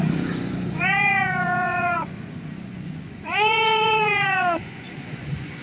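Domestic cat meowing twice, two long drawn-out meows of about a second each, the second a little louder.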